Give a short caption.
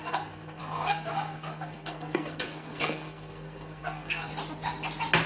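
A cat and a ferret play-fighting on a tiled floor: scuffling, with many quick taps and clicks of paws and claws on the tiles and a few short soft animal squeaks.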